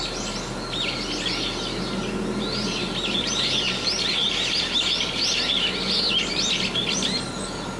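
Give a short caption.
A flock of small birds chirping and twittering, many short quick calls overlapping throughout.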